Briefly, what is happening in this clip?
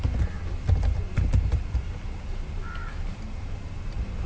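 Computer keyboard typing: irregular key clicks over a low hum, with a few faint short calls in the background.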